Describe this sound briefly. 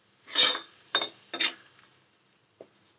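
A steel ladle scraping and clinking against a metal kadai while stirring a wet pickle mixture, in about six separate strokes with a short metallic ring.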